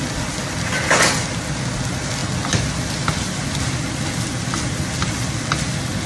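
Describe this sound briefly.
Shredded cabbage sizzling in a hot nonstick frying pan as it is stir-fried, with frequent short taps and scrapes of the spatulas against the pan.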